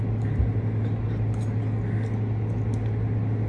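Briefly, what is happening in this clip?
Someone chewing food, with scattered light clicks of a metal fork on a dinner plate, over a steady low hum in the room.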